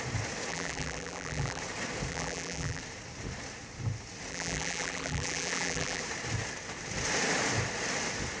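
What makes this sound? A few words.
rain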